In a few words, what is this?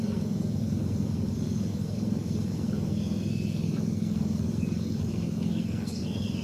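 engine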